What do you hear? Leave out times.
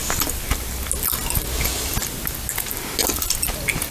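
A person chewing and biting a glazed donut with whipped cream and blueberries, close to the microphone: wet chewing with many short sharp clicks and smacks.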